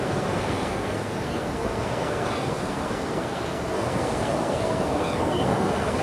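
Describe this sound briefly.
Ambient recording of ocean waves on a shore: a steady rushing wash that swells and eases a little, with faint short high chirps scattered through it.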